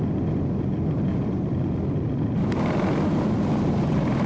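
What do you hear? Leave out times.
Boeing 747-8's GEnx engines at takeoff thrust, heard from the cabin over the wing as a loud steady drone.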